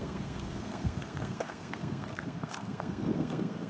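Footsteps on gravel: faint, irregular crunches and clicks over a steady background hiss.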